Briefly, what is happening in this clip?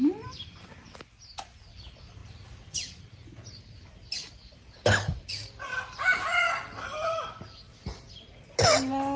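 Newborn baby monkey giving thin, wavering coos and squeaks.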